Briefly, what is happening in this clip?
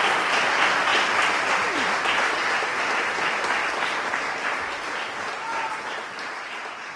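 Concert audience applauding, the clapping slowly fading away.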